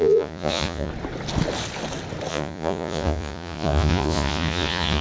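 Wind on the microphone and small waves slapping a kayak hull, with irregular knocks and rustles of handling while a hooked fish is being fought. A short beep sounds right at the start.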